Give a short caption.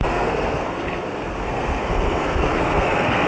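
Shallow water flowing and rippling over sand into the sea's edge, a steady wash of water noise.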